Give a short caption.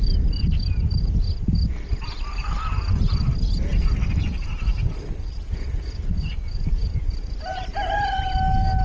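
Farmyard sounds.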